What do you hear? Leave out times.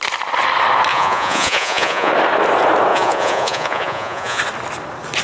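Ice hockey shooting drill.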